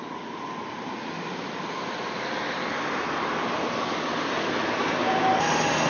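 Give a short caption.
A tram passing close by, its running noise and motor hum building to a peak and easing off, mixed with a car driving past on the road.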